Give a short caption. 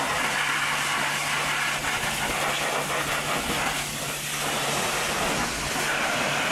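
High-pressure washer jet blasting water and dried mud off a Ford truck's cab, wheel and steps: a loud, steady hiss and spatter over a steady low hum.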